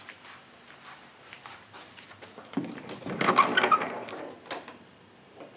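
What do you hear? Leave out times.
A door with a brass knob being opened.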